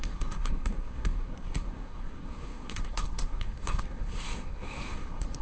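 Computer keyboard keys clicking in an irregular run of separate keystrokes while code is copied and pasted.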